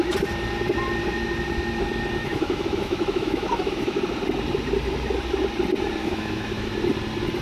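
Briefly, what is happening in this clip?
Original Prusa i3 3D printer's stepper motors whirring and chirping as the print head moves back and forth laying down infill, over a steady hum, with scattered light clicks.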